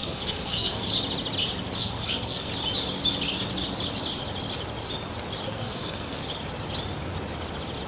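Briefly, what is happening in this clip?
Several small birds singing and calling at once: overlapping high chirps, whistled notes and quick trills of repeated notes.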